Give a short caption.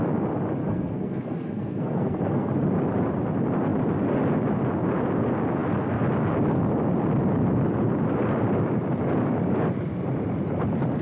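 Steady wind rush on the microphone mixed with the road and engine noise of a vehicle moving along a street.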